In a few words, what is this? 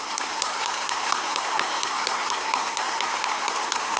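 applause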